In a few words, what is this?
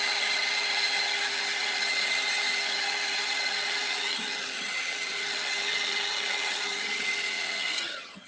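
hair dryer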